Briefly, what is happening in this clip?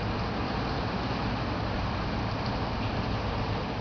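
Heavy rain pouring down steadily, a constant hiss of falling water.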